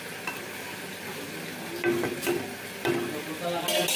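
Metal spatula stirring fish curry in a wok over a low steady simmer, with three sharp knocks of the spatula against the pan about half a second apart midway, each ringing briefly, then a louder harsh scrape near the end.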